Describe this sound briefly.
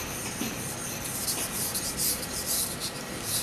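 Steel gyuto blade stroked back and forth on an Okudo suita Japanese natural whetstone: a steady scraping of repeated strokes.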